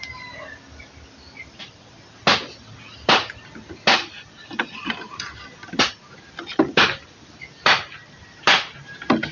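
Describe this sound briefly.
Pliers cutting and working at the cap and handle of a large plastic bottle.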